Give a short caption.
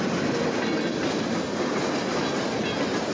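Freight train cars (covered hoppers, tank cars and boxcars) rolling past, a steady noise of steel wheels on rail flecked with many small clicks.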